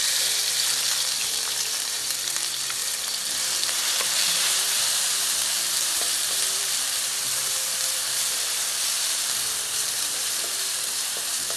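Pounded onion, red chilli and garlic paste sizzling loudly in hot oil in a nonstick wok: a steady, dense frying hiss, with light scrapes of a wooden spatula stirring it.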